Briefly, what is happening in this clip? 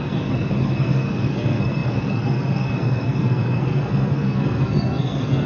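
New York City subway train running past on the express tracks: a steady, loud rumble of wheels on rail.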